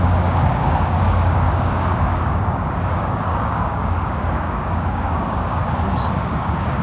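Steady low outdoor rumble, with a few faint short high chirps in the second half.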